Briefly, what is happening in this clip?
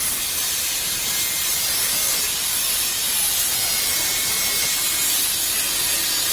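Handheld electric air blower running with a loud, steady rush of air, which shifts the wet resin on the spinning tumbler.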